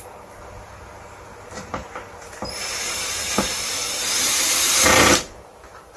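Cordless drill-driver running for about two and a half seconds, getting louder and ending in a brief loud burst, after a few light clicks of tool handling.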